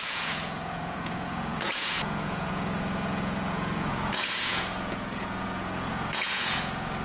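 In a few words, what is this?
nail gun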